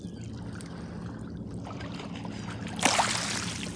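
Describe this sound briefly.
Small lake waves lapping and washing over a pebble shore, each surge a short wash of water over stones.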